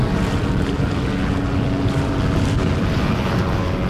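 Wind rumbling on the microphone over choppy sea water, with a faint steady drone of boat engines underneath and one brief low bump a little before three seconds in.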